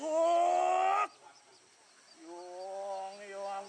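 Loud, drawn-out roaring cry of the masked Rangda performer in a Balinese Calonarang drama, rising in pitch for about a second. After a pause comes a second, quieter cry held at a steady pitch.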